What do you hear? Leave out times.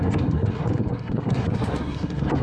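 An off-road 4x4 driving over a rough dirt track: the engine running under a dense clatter of knocks and rattles as the vehicle bounces over the bumps.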